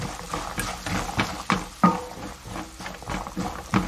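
Silicone spatula stirring walnuts through a sticky soy-and-syrup glaze in a non-stick frying pan, in repeated strokes about three a second.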